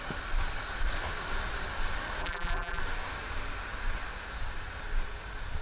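Outdoor city street ambience: an even hiss of traffic and town noise, with a fluctuating low rumble of wind buffeting the action camera's microphone.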